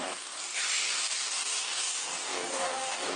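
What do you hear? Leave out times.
Kärcher K2.900 Silent home pressure washer running: the hiss and spatter of its high-pressure water jet striking a utility sink basin, with the steady hum of the electric pump motor underneath.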